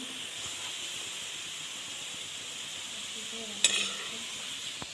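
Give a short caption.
Sliced onions sizzling in hot oil in a pan, with a steady frying hiss throughout.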